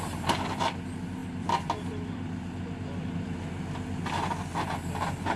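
Hidromek 102B backhoe loader's diesel engine running steadily while its backhoe arm works the soil, with a few short knocks.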